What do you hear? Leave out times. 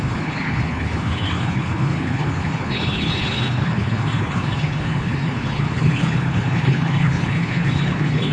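Steady low rumble with a humming undertone, like distant traffic or an engine.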